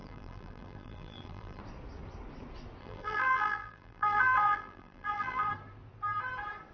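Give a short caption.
Road traffic passing close by.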